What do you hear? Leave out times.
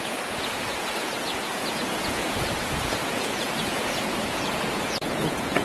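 Dogs eating eggs from a bamboo trough: small clicks and mouth sounds over a steady outdoor hiss.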